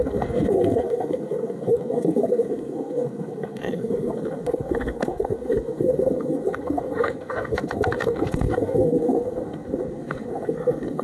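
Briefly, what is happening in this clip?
Underwater scraping and tapping of a metal-tipped crevice tool against rock: scattered sharp clicks and scrapes.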